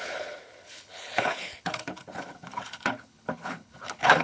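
Light scattered taps and knocks of a smartphone being handled and set upright inside a glass jar, with a louder knock near the end.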